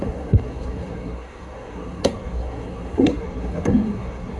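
Kitchen handling noises as tongs move chicken strips from an air fryer basket to a ceramic plate: a dull thump about half a second in, then three sharp clinks over the next two seconds, over a steady background hum.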